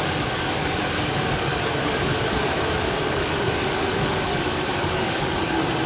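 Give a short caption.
Interior of a Hyundai Rotem R-train electric multiple unit braking into a station: a steady rumble of running gear with a faint motor whine that slowly falls in pitch as the train slows.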